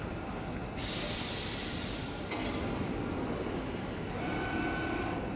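HSG TX12036S-9 12 kW tube laser cutting machine running, its chucks feeding a long steel tube along the bed with a steady mechanical rumble. A burst of hiss starts about half a second in and lasts about a second and a half, and a faint whine comes in near the end.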